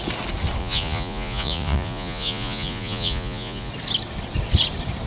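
Hoofbeats of a ridden horse on a sand arena surface: soft, dull thuds in an uneven rhythm.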